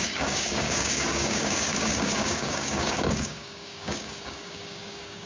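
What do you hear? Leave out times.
Vacuum cleaner running with a steady motor hum and rushing air, with a brush attachment sucking up shredded paper filler and foil confetti from a carpet. The noise is uneven, louder and quieter by turns as the nozzle is pushed into the pile and pulled back.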